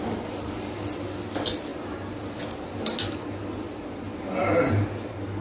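Hand swishing rice and lentils in water in a steel bowl, washing the grains before soaking, with scattered small clicks against the steel. About four and a half seconds in, a short pitched cry is briefly the loudest sound.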